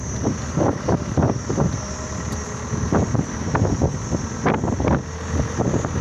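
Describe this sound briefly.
Wind gusting and buffeting against a microphone held out of a moving vehicle's window, in irregular bursts over the steady rumble of the engine and tyres on the road.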